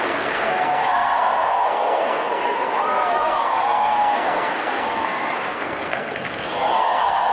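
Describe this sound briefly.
A large audience applauding steadily, with voices calling out and cheering over the clapping.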